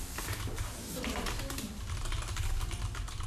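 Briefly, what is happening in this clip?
Typing on a computer keyboard: a run of uneven key clicks.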